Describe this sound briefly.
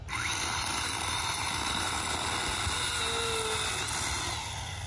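Ryobi electric pole saw running in two bursts, a dense buzzing noise with a high motor whine, its chain cutting into pine branches.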